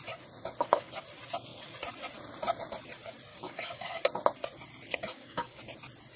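Cooked rice and prawns being stirred and turned in a hot frying pan: a utensil scrapes and clicks irregularly against the pan over a steady sizzle as the rice is mixed in and warmed through.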